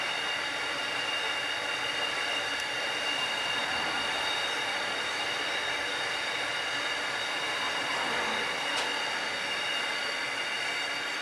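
Loaded CBH grain hopper wagons rolling past on steel rails: a steady rumble of wheels on track with a thin, high, sustained squeal from the wheels. The sound fades near the end as the last wagon goes by.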